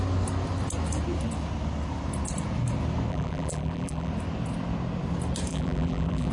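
Water dripping and splattering from a wet cast net held up over pavement, with a few sharp ticks, over a steady low hum.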